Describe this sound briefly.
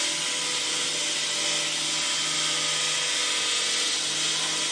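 Belt grinder running with no work on the belt: a steady motor whir and belt hiss that does not change.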